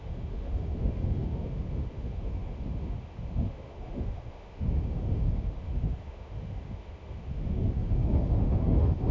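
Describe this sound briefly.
Wind buffeting the microphone.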